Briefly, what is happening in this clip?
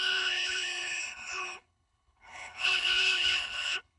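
Baby crying.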